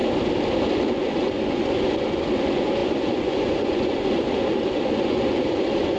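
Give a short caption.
Steady rushing noise of wind over a helmet-mounted camera mixed with a classic luge board's wheels rolling on asphalt at speed during a downhill run.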